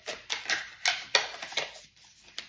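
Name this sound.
playing cards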